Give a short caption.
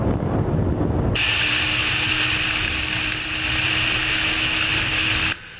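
Wind rushing over the microphone of a camera on a moving motorbike, with the road and engine noise of the ride.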